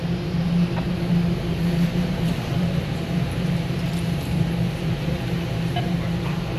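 Steady low machinery hum at one constant pitch, with a fainter higher hum above it.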